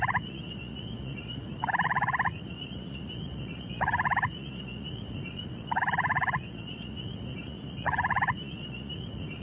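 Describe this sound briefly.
Gray treefrog calls.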